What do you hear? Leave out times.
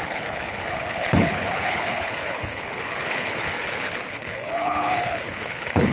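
Fireworks.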